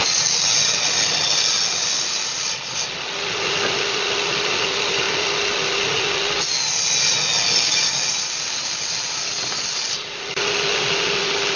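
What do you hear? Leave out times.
Thickness planer running with a board feeding through it.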